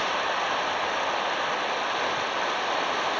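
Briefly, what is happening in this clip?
Steady rushing beach ambience of surf and wind on a sandy shore, with no distinct events.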